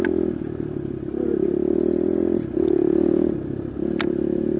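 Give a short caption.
Four-stroke single-cylinder enduro dirt bike engine revving up and down as it climbs a rocky trail, heard close to the bike, with scattered sharp clicks and clatter.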